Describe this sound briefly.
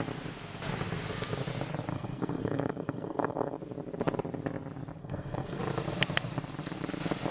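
Distant Atlas V rocket's RD-180 first-stage engine as a low rumble with a rough crackle while the rocket climbs.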